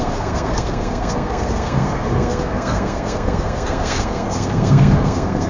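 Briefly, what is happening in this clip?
Marker pen writing on a whiteboard: faint, repeated scratchy strokes.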